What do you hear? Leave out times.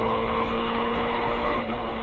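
Peugeot 106 rally car's four-cylinder engine heard from inside the cockpit, run hard through the gears at stage pace.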